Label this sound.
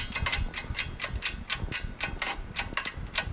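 bottle jack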